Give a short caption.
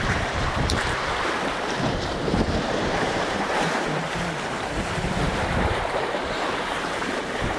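Sea waves washing and breaking against the concrete blocks of a breakwater, with wind buffeting the microphone.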